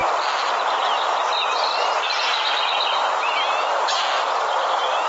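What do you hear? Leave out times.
Small birds chirping and trilling over a steady outdoor hiss.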